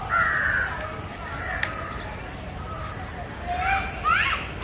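A crow caws once just after the start over a steady background chirr of crickets. A sharp tap of a metal spoon cracking an egg shell comes at the very start, with a lighter click nearly two seconds in, and other birds chirp near the end.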